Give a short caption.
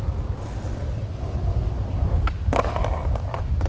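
Skateboard rolling on a paved path.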